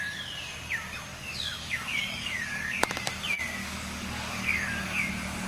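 A bird calling over and over with high, clear whistles that each slide down in pitch, coming about every half second to a second. There are a few sharp clicks about halfway through.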